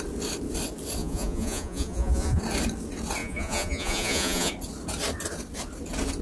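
A small wooden-handled metal scraper dragging through damp sand in repeated short, soft scraping strokes, digging out a curved trench.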